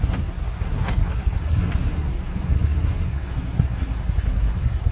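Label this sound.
motorcycle engine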